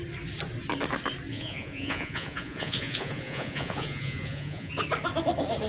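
Aseel chickens clucking faintly, with a few sharp clicks about a second in and a short run of clucks near the end.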